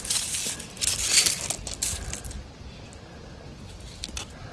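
Fingers raking through loose small quartz pebbles and gravel, the stones clicking and scraping against each other. The sound is clearest in the first two seconds or so, then fades to a few faint clicks.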